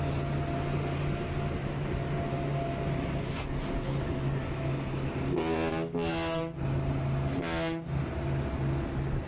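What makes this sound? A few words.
truck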